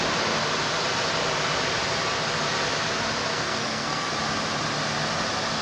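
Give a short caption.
Steady machinery noise from a Hitachi crawler excavator working on a dredging barge close alongside.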